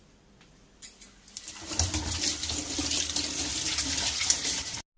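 Water running from a tap into a sink: a steady rushing hiss that starts faintly about a second in, grows fuller from about two seconds, and cuts off abruptly near the end.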